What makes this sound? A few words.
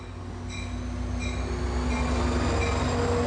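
passenger train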